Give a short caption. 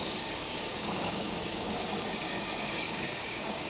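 Uzay 420 metal-cutting band saw running, with its blade cutting into a metal pipe under flowing coolant: a steady machine noise with a faint whine.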